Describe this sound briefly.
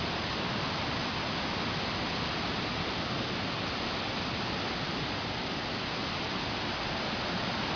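Cascading stream in flood, swollen by tropical-storm rain: a loud, steady rush of white water.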